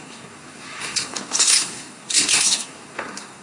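Clothes hangers clattering and clicking against each other and the metal rail of a clothing rack as garments are pushed along and one is lifted off, in several short bursts, the loudest about two seconds in and just before the end.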